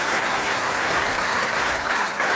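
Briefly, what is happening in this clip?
Audience applauding.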